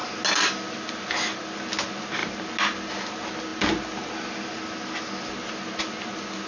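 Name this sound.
toner cartridge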